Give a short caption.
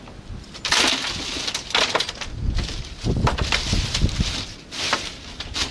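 Grey wheeled plastic trash bin's lid banging open and pieces of a smashed plastic box fan clattering and rustling into the bin.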